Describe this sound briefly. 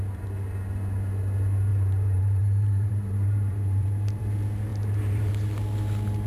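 MV Loch Alainn's diesel engines running steadily, a loud low drone heard from the ferry's deck.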